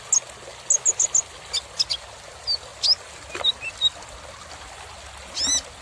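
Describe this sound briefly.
Kolibri ninja sunbird singing.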